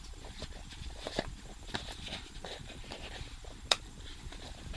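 Handling noise from a folding rescue knife and its nylon sheath: scattered rustles and small clicks as the knife is slipped into the sheath, with one sharp click about three and a half seconds in, over a steady low hum.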